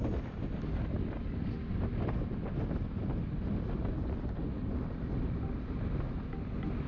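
Wind buffeting a GoPro Hero 7's microphone while moving along the road: a loud, uneven rumble that covers the traffic sounds beneath.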